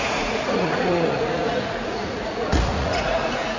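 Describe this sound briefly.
Table tennis ball clicking off the table and bats during a rally, over the chatter of people in a large, echoing sports hall.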